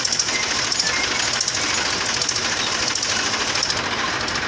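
Diesel tractor engine, the Mahindra 265's, running steadily while the tractor stands hitched, with a rhythmic knocking clatter.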